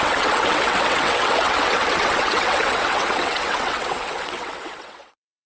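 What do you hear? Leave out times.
Steady running, splashing water from the pool's bubbler jet on the shallow ledge.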